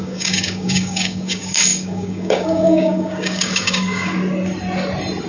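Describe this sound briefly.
Kitchen knife cutting the rind of a wedge of raw pumpkin by hand: a run of short, irregular crisp cuts.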